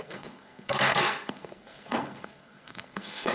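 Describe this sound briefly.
Product packaging being pulled and torn open by hand: irregular rustling, crinkling and tearing with scattered clicks and knocks.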